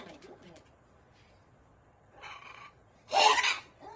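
Pet parrots calling: a wavering, falling call just after the start, then two harsh screeches, the second and loudest about three seconds in.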